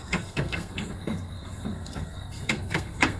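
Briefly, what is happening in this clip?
Chickens pecking at a hard surface: rapid, irregular sharp taps and clicks, like typing, over a low steady hum.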